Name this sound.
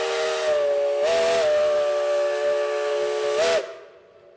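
steam whistle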